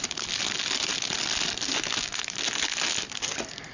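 Thin plastic packaging and clear cellophane bags crinkling as hands pull them open and handle them. A dense, irregular crinkle fades out just before the end.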